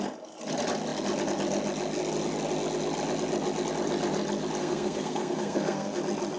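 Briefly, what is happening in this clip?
Drill press spindle running fast with an end mill cutting plastic cutting-board material.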